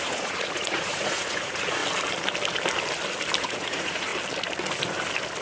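Chicken masala with ghee simmering and sizzling in a cooking pot: a steady hiss full of small crackling pops.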